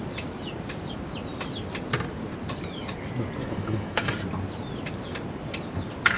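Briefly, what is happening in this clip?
Birds chirping over and over in short, high, falling peeps, with a few sharp clinks of utensils against plates.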